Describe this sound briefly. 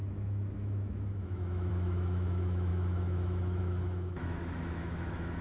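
Dash 8 Q400 turboprop's engines and propellers heard from inside the cabin.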